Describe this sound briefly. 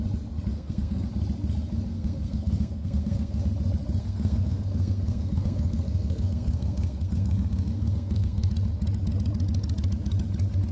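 Custom Patagonian 250 bobber's 250 cc V-twin engine idling steadily.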